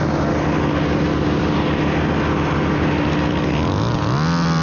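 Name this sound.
chainsaw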